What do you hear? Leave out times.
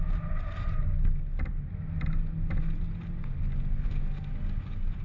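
2006 Pontiac Solstice's 2.4-litre four-cylinder engine running under load through an autocross course, heard from inside the open-top cabin with heavy wind buffeting on the microphone.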